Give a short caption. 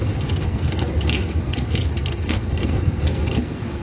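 Steady low rumble of vehicle noise heard inside a Mercedes-Benz V-Class van's cabin.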